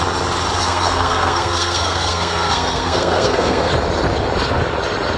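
Helicopter engine and rotor noise, a steady hum with a broad whooshing wash, easing slightly near the end.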